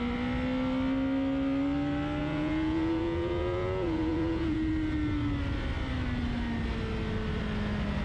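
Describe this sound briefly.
Sport motorcycle engine heard from on board at track speed.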